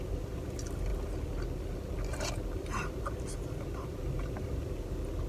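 A person chewing French fries, with soft mouth clicks and small crunches at scattered moments over a steady low hum.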